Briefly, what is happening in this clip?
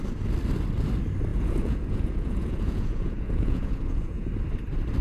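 Honda NT1100 motorcycle's parallel-twin engine running as the bike rides along at low road speed, with steady wind rumble on the microphone.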